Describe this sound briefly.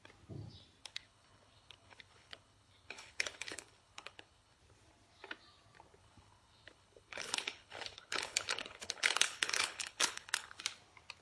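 Plastic sweet wrappers crinkling and crackling as they are handled, in bursts with scattered clicks between them: a Juzt Jelly cola bottles packet and a Hershey's Kisses foil pouch.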